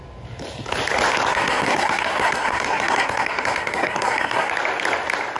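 An audience applauding, starting about half a second in and cut off abruptly near the end.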